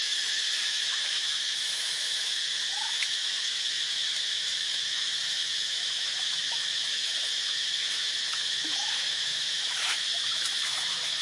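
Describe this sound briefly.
Steady insect chorus, an unbroken high trilling that holds at one level, with a few faint clicks and small chirps over it.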